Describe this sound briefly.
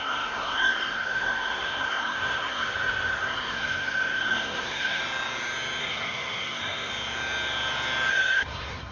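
Machine polisher with a wool pad running on a boat's gelcoat, cutting oxidation with compound.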